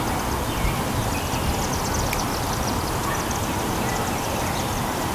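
Distant diesel freight locomotive approaching, a steady low rumble, with faint high chirping of birds or insects over it.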